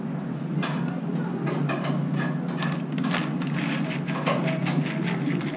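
Plastic snack packet crinkling in the hand as a crushed dry noodle snack is shaken out of it into a bowl of soup: a quick run of crackles that grows busier toward the end, over a steady low hum.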